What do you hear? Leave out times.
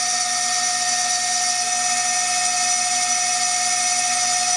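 CNC milling machine running with a steady high-pitched whine made of several constant tones, unchanging throughout.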